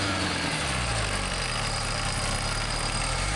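Engine of a modified short-wheelbase 4x4 trials vehicle revving up and down as it crawls over rocks, its pitch rising and falling several times and pulling harder about a second in.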